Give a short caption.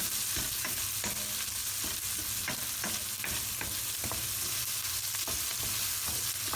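Diced onions frying in olive oil in a stainless steel pan: a steady sizzle full of small sharp crackles, while a wooden spoon stirs them around the pan.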